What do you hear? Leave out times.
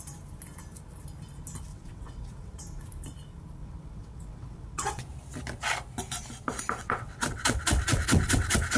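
A kitchen knife chopping on a bamboo cutting board.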